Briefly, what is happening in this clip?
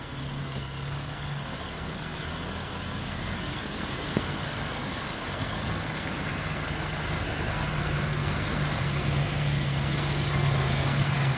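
Diesel engines of heavy, loaded goods trucks crawling over a muddy, rutted road, a steady low drone that grows louder as the trucks come closer.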